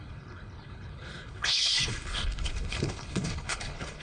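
A ball let go with a sharp knock about one and a half seconds in, followed by a run of light, irregular taps and scuffs.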